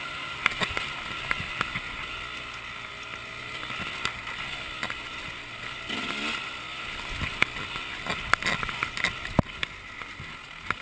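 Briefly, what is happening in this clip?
Two-stroke engine of a 2011 KTM 300 dirt bike, revving up and down continually while riding a rough trail, with frequent sharp knocks from the bike over the bumps.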